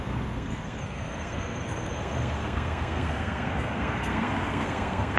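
Street traffic noise: cars on a city street, a steady rush of tyre and engine noise that grows a little louder about halfway through.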